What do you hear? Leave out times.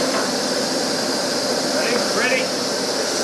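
Pneumatic riveting equipment running loud and steady with a hissing, mechanical noise.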